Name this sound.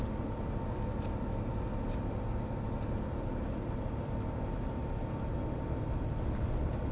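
coach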